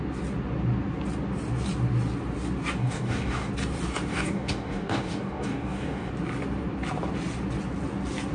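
Coated work gloves rubbing and clapping together in a dry rustling with many small clicks, thickest in the middle, and one sharper click a little past halfway.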